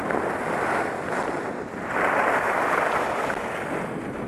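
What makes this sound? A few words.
wind noise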